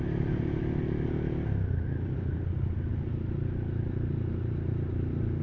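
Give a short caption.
Motorcycle engine running while riding along.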